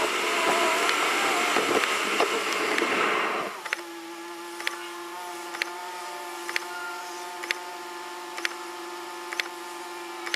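Car driving on a wet road with loud tyre and road noise, then coming to a stop about four seconds in. While it waits, the engine idles with a steady hum and the turn-signal indicator ticks about once a second.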